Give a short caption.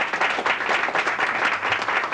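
Audience applauding.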